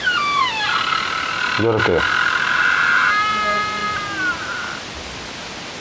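A door creaking open: a high squeak that slides downward, holds steady for a few seconds, then drops lower and fades out.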